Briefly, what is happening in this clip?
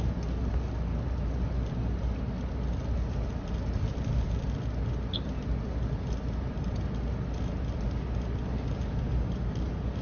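Car interior road and engine noise while driving: a steady low rumble heard from inside the cabin.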